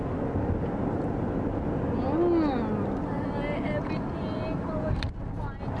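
Steady road and engine noise inside a moving car's cabin, with a few voices heard over it around the middle.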